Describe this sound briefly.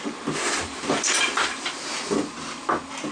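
A plastic rail is being pressed and knocked into place on a games table's panel.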